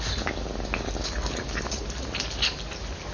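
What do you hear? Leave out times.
Tabby kitten chewing and biting raw chicken pieces: many small, irregular clicks of chewing, over a steady low hum.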